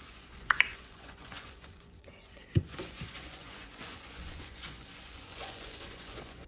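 Crinkling and rustling as the pressed block of cooked rice is handled and portioned, with one sharp knock about two and a half seconds in. The rustling stops near the end.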